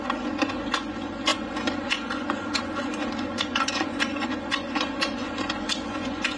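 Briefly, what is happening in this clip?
Close-miked chewing.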